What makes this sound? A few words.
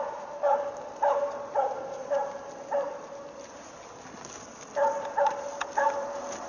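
dog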